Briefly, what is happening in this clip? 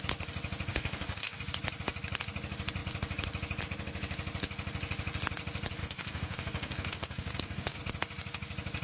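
An engine idling steadily under a dense, irregular crackle of arc welding.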